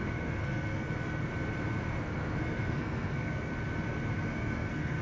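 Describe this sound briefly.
Boeing 787-10 in flight, heard from inside the cabin beside its Rolls-Royce Trent 1000 engine.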